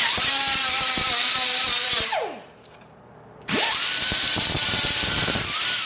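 Small right-angle grinder with a sanding disc dressing the cut edge of an 18-gauge steel repair patch. It spins up and runs for about two and a half seconds, winds down, pauses for about a second, then starts again and keeps running.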